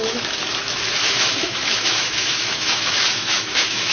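Gold foil shower cap crinkling and rustling with many small crackles as it is pulled on over the hair.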